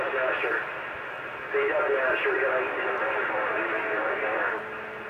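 Voices coming through a CB radio speaker over steady static hiss, thin and muffled, with short quieter gaps between transmissions.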